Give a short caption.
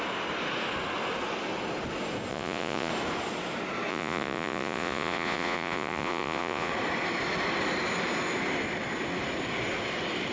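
Airliner jet engines. First an Airbus A330-300 taxies with a steady engine whine over the noise.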